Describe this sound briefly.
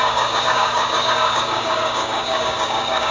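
HO-scale model NYC J-1 Hudson 4-6-4 steam locomotive and its freight cars running on the layout track: a steady mechanical whir with a faint light clatter of wheels on rail.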